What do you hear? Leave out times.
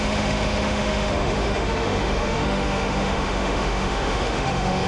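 Kawasaki Versys 650's parallel-twin engine running under way at road speed.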